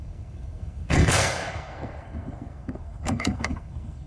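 AirForce Condor .22 PCP air rifle firing a slug: one sharp, loud report about a second in that rings out briefly. About two seconds later comes a quick run of metallic clicks, the rifle being cocked and loaded for the next shot.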